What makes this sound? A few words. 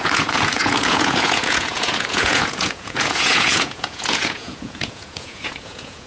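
plastic bag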